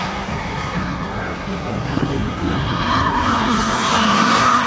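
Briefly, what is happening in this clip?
Zenoah 29.5 cc two-stroke petrol engine of a radio-controlled racing boat running flat out.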